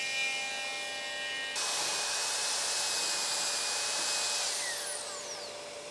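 An oscillating multi-tool cutting the fiberglass of a rudder shell. About two seconds in it gives way to a Makita 9031 belt sander grinding the fiberglass edge with a steady high whine. Near five seconds the whine falls as the sander spins down, and a lower steady hum carries on beneath.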